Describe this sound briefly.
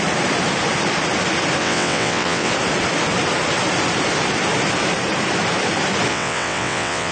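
Mountain stream rushing over rocks and small cascades, a steady wash of water.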